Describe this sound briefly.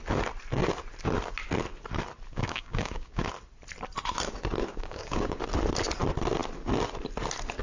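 Ice cubes bitten and chewed close to the microphone.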